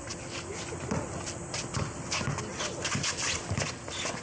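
Basketball dribbled on a concrete court: about five sharp bounces, unevenly spaced, with sneakers scuffing and shuffling on the concrete.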